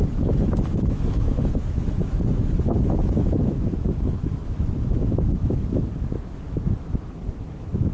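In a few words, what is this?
wind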